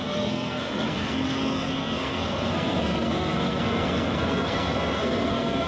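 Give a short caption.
New Stuttgart 'Zacke' rack-railway railcars, two coupled together, running on the rack line: a steady rumble of wheels and rack gearing with a faint hum from the electric drive.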